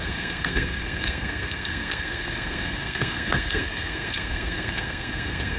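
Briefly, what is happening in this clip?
Scattered crisp crunches and clicks of charred roasted chicken being bitten and torn apart.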